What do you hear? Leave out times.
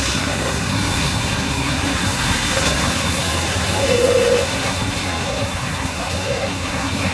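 Volvo crawler excavator's diesel engine running under load as it digs, swings and dumps gravel, with a steady whine over the rumble.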